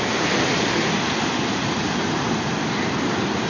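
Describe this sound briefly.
Ocean surf washing onto a rocky beach: a steady rushing wash that swells a little a couple of times as waves break.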